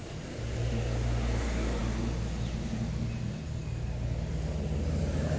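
Large vehicle's engine running close by: a deep, steady drone that grows louder about half a second in and holds, over the hiss of traffic on a wet road.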